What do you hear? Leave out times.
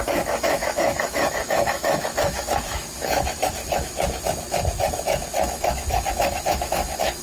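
Small violin maker's finger plane taking quick, short strokes over the arch of a violin plate, cutting fine shavings to smooth out the high spots. It runs as a steady scratchy rasping.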